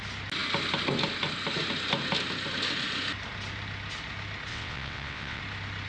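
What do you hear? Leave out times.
Pickup truck engine idling steadily.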